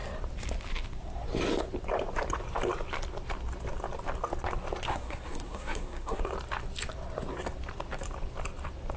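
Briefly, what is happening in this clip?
Close-miked chewing of spicy tteokbokki (chewy rice cakes and fish cake in sauce), with many wet mouth clicks and smacks.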